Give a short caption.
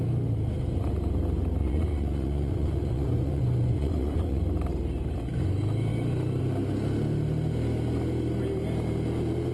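Can-Am off-road vehicle's engine running under way over rough ground.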